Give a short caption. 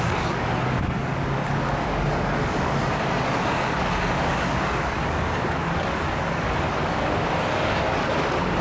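Tow trucks, a flatbed rollback and a wrecker, driving past one after another with cars following, their engines and tyres making steady traffic noise that swells as each vehicle goes by.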